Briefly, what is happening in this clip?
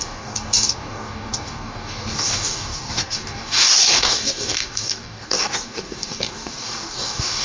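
Cardboard packaging of a Wacom Cintiq 22HD being handled: flaps rubbing and scraping.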